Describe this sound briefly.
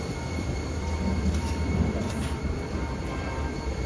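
Steady low rumble with a thin, steady high whine: the machinery noise of a parked airliner and its gate equipment, heard from inside the jet bridge. A few faint clicks over it.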